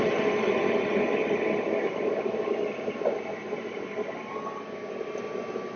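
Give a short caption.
Air-assist and exhaust fans running on a diode laser engraver while it cuts EVA foam.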